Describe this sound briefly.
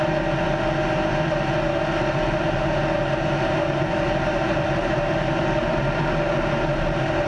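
Retired NASCAR stock car's engine running hard and steady at high cruising speed, its note holding one constant pitch, with road and wind noise underneath.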